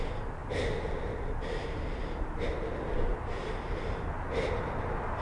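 A person breathing heavily and fast, in and out, with about three full breaths. Each inhale and exhale lasts a little under a second.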